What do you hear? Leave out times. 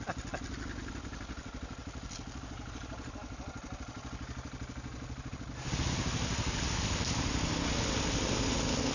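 Adventure motorcycles in a shallow creek crossing, the single-cylinder engine of a Yamaha Ténéré 660 pulling through the water.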